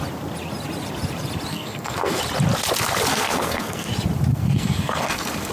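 A small largemouth bass splashing at the water's surface as it is reeled in to the boat. The splashing comes in two spells: a longer, louder one about two seconds in and a shorter one near the end.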